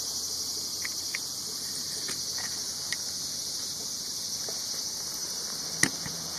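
Cicadas singing in a steady, high-pitched drone, with a few faint ticks and one sharper click about six seconds in.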